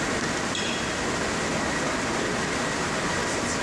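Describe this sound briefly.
Steady background noise of a crowded indoor sports hall, with a handful of brief high squeaks scattered through it, typical of players' shoes on the court floor.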